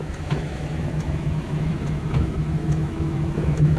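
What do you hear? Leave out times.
A 1969 electric car with a DC traction motor, heard from inside while it is driven.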